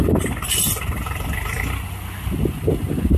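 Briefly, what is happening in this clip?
Swaraj 735 FE tractor's diesel engine running under load as it drags a tine cultivator through dry soil, the sound coming and going in loud, uneven surges.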